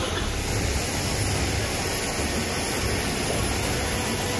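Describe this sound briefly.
Jet airliner noise: an Airbus A330 taking off at full thrust.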